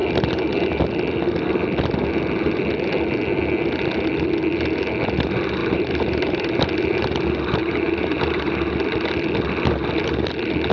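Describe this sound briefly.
Mountain bike rolling at speed along a concrete lane, heard through a bike-mounted camera: a steady rush of wind on the microphone mixed with tyre rumble, and small rattles and clicks from the bike throughout.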